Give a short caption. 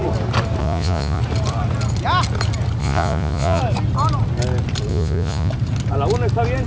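Horses walking on a dirt track, their hooves making an uneven patter of soft clip-clops, with people talking in the background over a steady low rumble.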